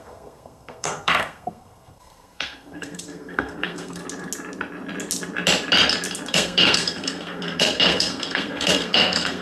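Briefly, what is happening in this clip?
Glass marbles rolling and clacking through a wooden Cuboro marble run.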